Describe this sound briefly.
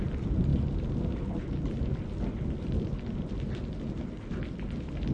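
Steady heavy rain with rolling thunder.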